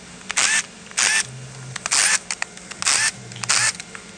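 Cordless power driver running in short bursts, about seven in a row, as it zips out the 8 mm intake manifold bolts on an LS V8.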